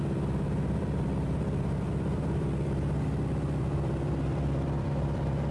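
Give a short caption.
Cabin noise of a de Havilland Beaver floatplane in flight: the piston radial engine and propeller drone loudly and steadily.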